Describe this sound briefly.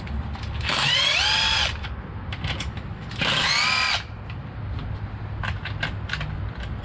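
Cordless electric screwdriver running in about ten short bursts, each whine rising as the motor spins up and falling as it stops, as it backs out chassis screws from an RC truck's front end. A steady low hum runs underneath.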